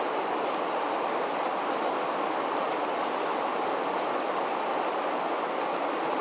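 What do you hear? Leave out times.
River water pouring over a weir, a steady, unbroken rush of falling water.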